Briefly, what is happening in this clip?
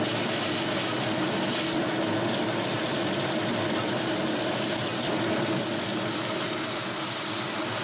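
Whole sea bass sizzling steadily in oil in an iron wok, pan-frying over medium heat, with a steady hum underneath.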